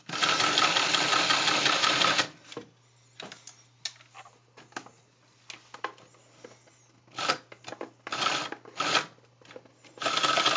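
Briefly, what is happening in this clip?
A LEGO electric motor turns the crank and pistons of a LEGO V-twin engine model, making a fast, steady rattle of plastic parts. It runs briefly, starts and stops in short spells.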